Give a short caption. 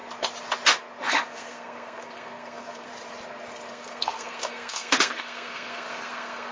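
A few scattered knocks as food goes into a slow cooker's crock.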